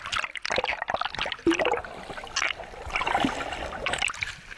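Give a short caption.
Seawater splashing and sloshing around a camera held at the surface by a swimmer, the sound going muffled as the lens dips under.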